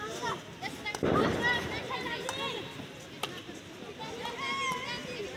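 A field hockey stick striking the ball once, hard, about a second in: a loud sharp crack with a short ring. Players' calls and shouts go on around it.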